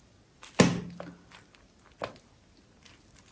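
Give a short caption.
A few light knocks and taps as silicone muffin cups of egg cups are lifted out of an air fryer basket and the egg cups tipped onto a plate.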